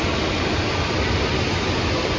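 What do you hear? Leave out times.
Steady in-flight cabin noise of a Cessna Citation Latitude business jet: an even, low rush of airflow and its twin turbofan engines.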